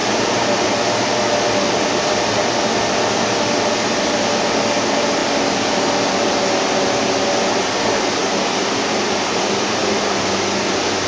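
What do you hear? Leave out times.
Cabin sound of a NABI 31-LFW CNG transit bus under way: the Cummins L Gas engine and ZF automatic transmission running steadily, with a few faint tones slowly rising and falling as the speed changes, over road and air-conditioning noise.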